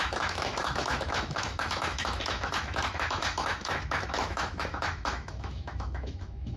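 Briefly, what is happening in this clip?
A small audience clapping, the separate claps distinct.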